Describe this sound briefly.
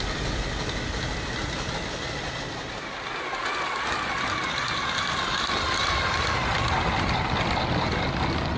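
Motorized building-block toy train running on plastic track: the small electric motor whirs and the wheels roll, the whine wavering in pitch.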